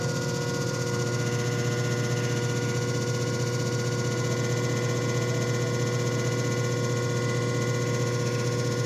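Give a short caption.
JFJ Easy Pro disc repair machine running a cycle, its motor humming steadily with a constant pitch.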